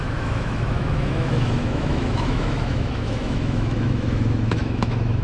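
Steady low rumble of street traffic, cars and motorcycles running past, with two sharp clicks close together near the end.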